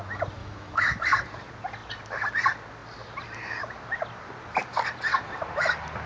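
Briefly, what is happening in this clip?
A flock of geese feeding at a metal dish, with scattered short, soft calls from the birds.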